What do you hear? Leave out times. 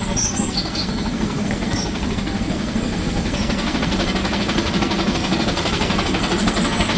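Narrow-gauge steam train worked by two steam locomotives, a low rumble that grows steadily louder as it approaches. Birds chirp now and then above it.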